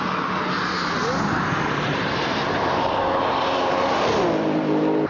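Tuned Nissan Skyline GT-R's twin-turbo RB26DETT straight-six at full speed, passing by with wind and tyre rush. The engine note falls steeply in pitch as the car goes past, then the sound cuts off abruptly near the end.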